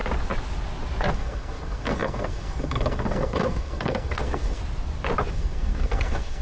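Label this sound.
footsteps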